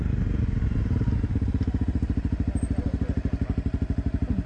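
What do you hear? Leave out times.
Honda CRF250L single-cylinder engine running with wind rush as the bike slows to a stop.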